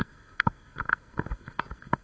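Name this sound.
camera rattle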